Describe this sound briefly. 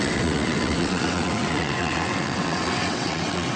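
Passenger train running along the tracks and pulling away, its rumble and rail noise fading steadily, with a thin high whine held over it.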